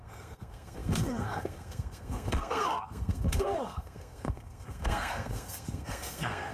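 Two men brawling: a string of sharp smacks and thuds from blows landing, about a second or so apart, each followed by a short grunt or cry of effort and pain.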